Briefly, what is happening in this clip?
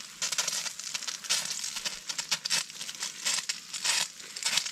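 Dry leaf mulch and twigs crunching and crackling in dense clusters with short pauses between them, as they are trodden on.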